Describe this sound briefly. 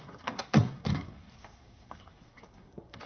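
A wooden door being handled, with a few scattered thumps.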